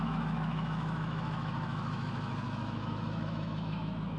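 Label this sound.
truck engine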